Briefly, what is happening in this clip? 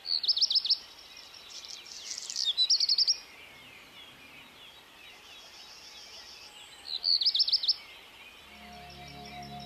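Birdsong.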